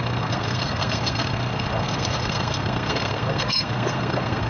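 Metal parts of a truck differential being handled and washed by hand in a steel basin of oily liquid, with a sharp metallic clink about three and a half seconds in, over a steady low hum.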